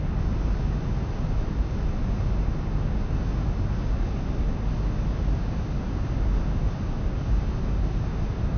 Oberbilk, Düsseldorf, Deutschland - Düsseldorf, tanzhaus nrw, main stage
At the empty main stage hall of the tanzhaus nrw. The sound of the ventilation and the electric lights.
This recording is part of the exhibition project - sonic states
soundmap nrw - sonic states, social ambiences, art places and topographic field recordings
soundmap nrw - social ambiences, sonic states and topographic field recordings